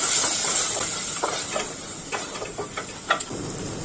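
Chicken and curd masala sizzling in an open pressure-cooker pot, the sizzle dying down as the gas is on low flame, with a few light knocks and scrapes of a wooden spatula against the pot.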